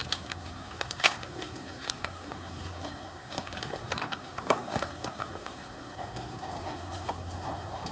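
Paper flour bag crackling and rustling as its folded top is pulled open by hand, a quick irregular string of sharp crinkles. The crinkling eases off in the last few seconds as a spoon goes into the flour, over a low steady hum.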